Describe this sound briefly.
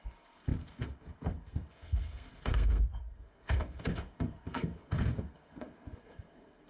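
Pliers working small steel track pins out of model railway track. There is a run of irregular sharp clicks and knocks as the tool grips, levers and taps against the rails and the wooden baseboard.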